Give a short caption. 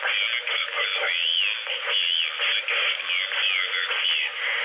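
Uniden Bearcat scanner's speaker playing the intercepted signal from a Uniden DX4534 cordless phone in voice-scramble mode.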